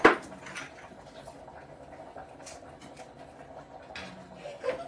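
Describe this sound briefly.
Kitchen clatter.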